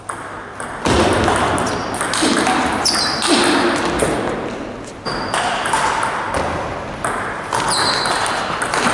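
Table tennis ball clicking as it bounces on the table and is struck by bats, in quick strings of bounces, some with a short ringing ping.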